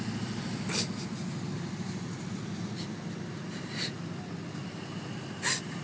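Trucks passing with a steady low engine drone, broken by three short, sharp noises about a second in, at about four seconds, and, loudest, near the end.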